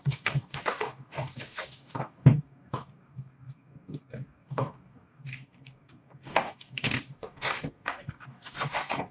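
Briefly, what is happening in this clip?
Handling of cardboard trading-card boxes and foil packs.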